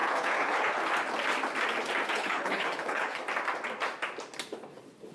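Audience applauding, the clapping thinning out and dying away over the last second or two into a few scattered claps.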